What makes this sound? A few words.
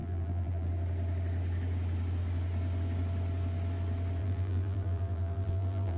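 truck engine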